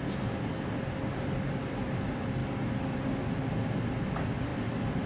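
Interior running noise of a JR Kyushu 817 series 3000-subseries electric train moving at speed. It is a steady low rumble of wheels on rail, with a faint steady hum over it.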